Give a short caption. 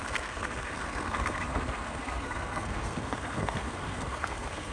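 Wind rushing over the microphone of a moving bicycle, with a steady crackling crunch of tyres rolling over a gravel trail and scattered small clicks.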